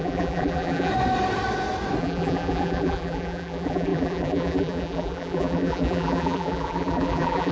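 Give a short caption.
Mumbai suburban EMU local train running past along the platform.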